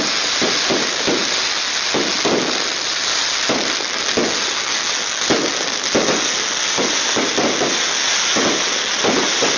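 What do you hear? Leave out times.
Daytime fireworks: a dense barrage of rapid bangs and crackling.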